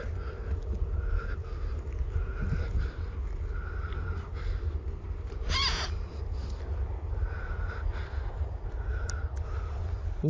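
Gloved hands scraping and pulling at loose soil inside a field-rat burrow, over a steady low rumble of wind on the microphone. About six seconds in, a single short, high-pitched call.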